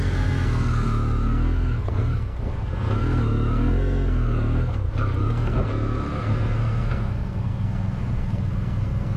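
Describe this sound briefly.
Motorcycle engine running under way.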